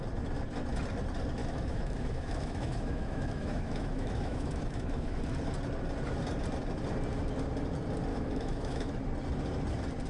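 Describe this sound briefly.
Scania DC9 five-cylinder diesel engine of a Scania K280UD bus pulling up a slope under heavy throttle, heard from inside the passenger cabin.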